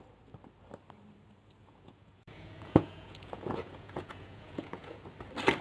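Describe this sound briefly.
A cardboard doll box being opened by hand: packaging rustles, with scattered sharp clicks and taps.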